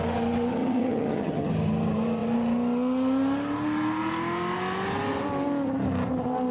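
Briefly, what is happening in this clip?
Ford Shelby GT350 Mustang's V8 engine at full race effort. It revs hard, pitch climbing and dropping again and again through gear changes and lifts for corners.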